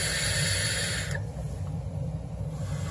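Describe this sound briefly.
Vape mod firing its coil at 70 watts.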